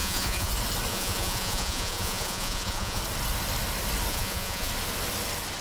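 A continuous wash of rapid drumming and crashing cymbals on a junk-percussion kit of metal drums, wheels and cymbals. It starts loud and gradually dies away near the end.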